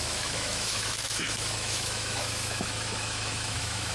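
Hyundai Terracan SUV's engine running low and steady as it crawls down a rocky slope, with a few short sharp knocks and clicks from the tyres and body meeting rocks and sticks.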